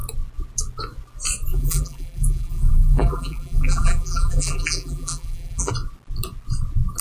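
Trading cards being handled and set down on a tabletop: scattered light clicks and taps of card stock.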